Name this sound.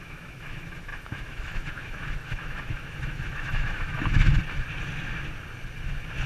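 wind noise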